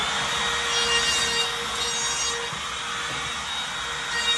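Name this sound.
router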